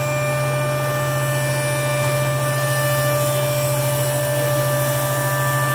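Powermatic 54HH 6-inch jointer's motor and helical cutterhead spinning freely, not cutting. It makes a steady low hum with a thin, constant high whine over it.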